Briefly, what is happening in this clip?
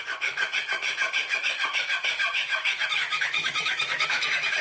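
Hand file rubbing on the wooden body of an old coffin smoother plane in quick, short, even strokes, fitting the seat for the plane's steel toe.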